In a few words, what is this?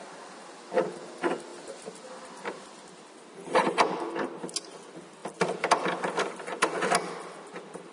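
metal latch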